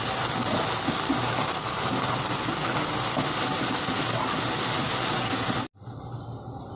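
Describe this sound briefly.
Chopped onions, capsicum, tomatoes and green chillies sizzling loudly in hot oil as they fry, with a utensil stirring and knocking against the pan a few times.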